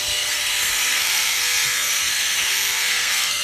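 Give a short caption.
Corded electric hair clippers running with a steady buzz as they shave a man's head close to the scalp.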